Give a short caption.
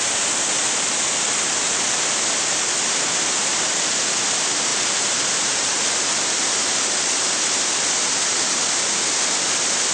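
Large waterfall's torrent of white water pouring over rock.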